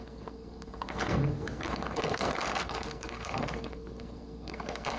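Anti-static bag crinkling and the irregular sharp clicks and taps of an MSI MEG X570 ACE motherboard being slid out of it and handled, in two clusters after a quiet first second.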